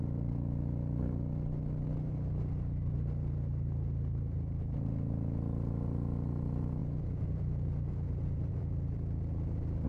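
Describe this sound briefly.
Harley-Davidson Street Glide CVO's V-twin through Khrome Werks Aggressor headers and slip-on mufflers, heard while riding at road speed; the pitch climbs and eases back a few times as the throttle is worked.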